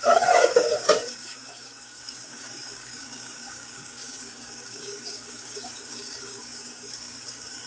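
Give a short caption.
Steady trickle of water from a goldfish aquarium's filter.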